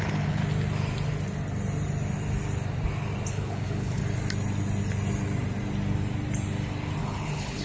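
Outdoor ambience: a steady low hum under a high insect buzz that swells and fades, with a couple of faint clicks.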